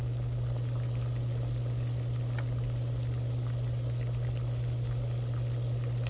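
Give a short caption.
Water at a rolling boil in a cooking pot, bubbling steadily, over a steady low hum that is the loudest thing heard.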